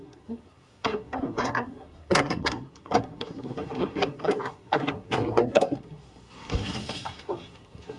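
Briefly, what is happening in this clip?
Irregular clicks, taps and rubbing of brass plumbing fittings being handled and screwed onto a tankless water heater's small tank by hand, with occasional sharper metal knocks.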